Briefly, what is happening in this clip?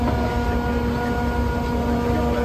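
Volumetric concrete mixer truck running, a steady mechanical hum with a low rumble from its engine and hydraulic drive as the mixing auger turns over the tub.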